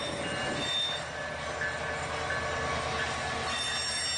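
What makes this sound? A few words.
freight train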